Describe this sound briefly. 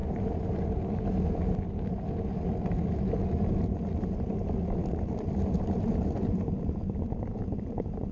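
Mountain bike ridden fast on a dirt trail, heard from a camera mounted on the bike or rider: a steady low rumble of tyres on dirt and wind, with scattered clicks and rattles from bumps.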